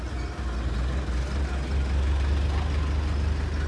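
A Hino truck's diesel engine running with a steady low rumble, swelling slightly partway through.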